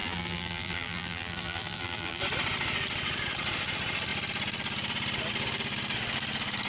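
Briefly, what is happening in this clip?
1959 Mitsubishi Silver Pigeon C83 scooter's single engine running steadily close by, with a rapid, even firing beat.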